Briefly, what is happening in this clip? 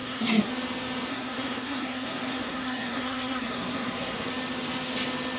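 A steady electrical hum, with about five sharp metallic knocks as a steel belt pulley and small parts are handled and set down on a diamond-plate steel table.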